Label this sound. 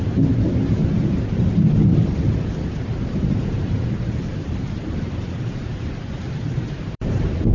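thunder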